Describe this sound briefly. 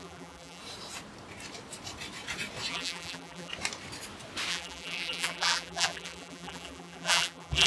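Cloth dampened with isopropyl alcohol rubbing old thermal paste off a laptop's CPU and GPU dies, in faint, short, irregular scrubbing strokes.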